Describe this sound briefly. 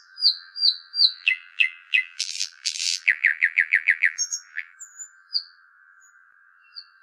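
A songbird singing in phrases of chirps, repeated whistled notes and fast trills, with short pauses between phrases. A faint steady hiss lies under it.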